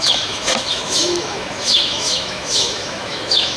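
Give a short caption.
Small birds chirping outdoors: a dense run of short, high chirps, with one sharp click late on.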